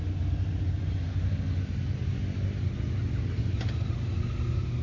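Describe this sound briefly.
Road traffic of motorcycles and cars passing close by, with a steady engine rumble.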